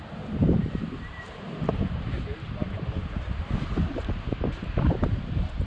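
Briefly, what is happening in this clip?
Wind buffeting the microphone in low, uneven gusts.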